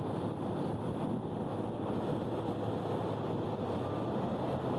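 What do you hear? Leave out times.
Yamaha Exciter 150 single-cylinder motorcycle engine running steadily while riding, under a steady rush of wind noise on the microphone.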